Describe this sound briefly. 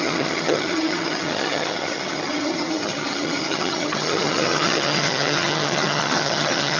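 Model railway trains running on the layout: the steady whirr of small electric motors with wheels clicking over rail joints now and then.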